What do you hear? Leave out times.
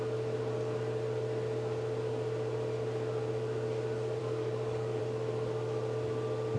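Steady low electrical hum with a fixed higher tone over room noise, with a few faint, brief clicks.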